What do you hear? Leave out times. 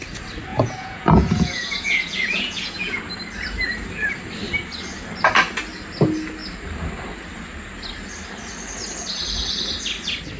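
Songbirds chirping on and off, with a few sharp knocks and clicks of kitchen work.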